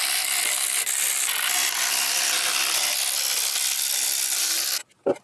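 A ratchet working out the valley pan bolts: steady, dense ratcheting that cuts off suddenly about four and a half seconds in, followed by a couple of light clicks.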